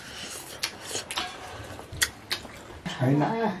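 A few short, sharp clicks and taps of a family eating by hand from steel plates, at irregular moments, then a voice a little after three seconds in.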